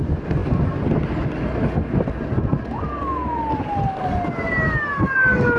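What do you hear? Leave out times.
Motorcycle riding along a road: steady wind buffeting and engine rumble.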